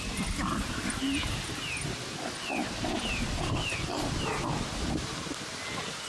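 Puppies wrestling in play, growling and grunting in short irregular bursts.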